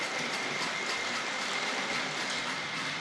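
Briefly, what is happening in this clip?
Tri-ang Hornby model steam locomotive running steadily with a train of coaches. Its electric motor gives a constant whine over a fast, even, rhythmic chuffing hiss from the tender's chuff-chuff sound box, where a scraper driven by the tender wheels rubs a membrane, and the wheels clatter over the track.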